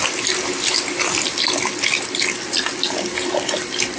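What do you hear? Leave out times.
Chicken stock poured into a hot skillet of ground beef, pasta shells and tomato sauce, the liquid splashing and bubbling with many small pops and crackles.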